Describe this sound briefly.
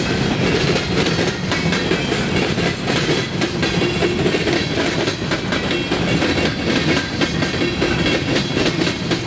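Empty coal hopper cars of a freight train rolling past at speed: a steady, loud rumble of steel wheels on rail, thick with rapid clicking.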